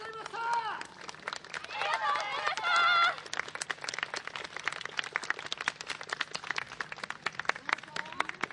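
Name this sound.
applause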